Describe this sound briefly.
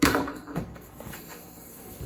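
Cardboard box and its packaging being handled: a few short knocks.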